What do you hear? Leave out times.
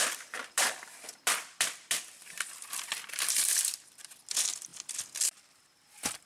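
Dry sticks and branches being handled and stacked into a pile for a campfire: rustling of dry leaves and twigs with sharp cracks, snaps and clatter of wood, coming in irregular bursts.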